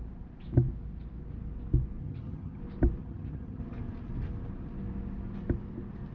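Footsteps of someone walking, heard as dull thuds about once a second, over a steady low hum.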